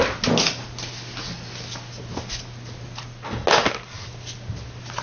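Light footsteps and handling sounds, with one sharp knock just under three and a half seconds in, over a faint steady low hum.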